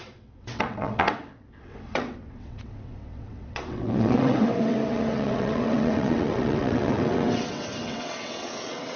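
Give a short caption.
Table saw running.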